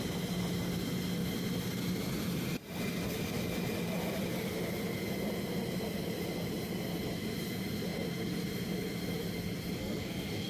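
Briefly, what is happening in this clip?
F-15E Strike Eagle's twin jet engines running on the ground with a steady high whine over a rushing roar.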